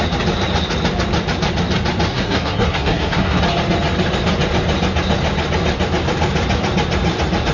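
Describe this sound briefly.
Steam road roller approaching at walking pace, its engine's exhaust beating steadily and growing louder as it nears.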